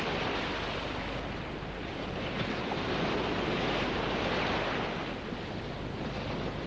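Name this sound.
wind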